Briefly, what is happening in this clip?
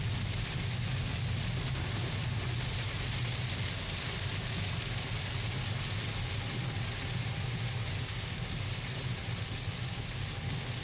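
Heavy rain falling on a car and the steady low rumble of the car driving on a flooded, wet road, heard from inside the cabin.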